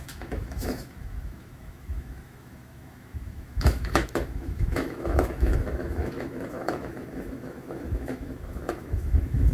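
Cat batting at a plastic circular ball-track toy with a cardboard scratch pad: scattered clicks, knocks and scrapes. It gets busier from about three and a half seconds in.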